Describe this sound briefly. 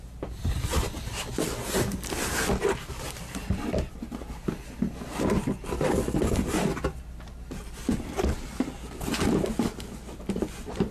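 Shrink-wrapped cardboard trading-card boxes being handled and set down on a table: irregular knocks, thuds and rustling.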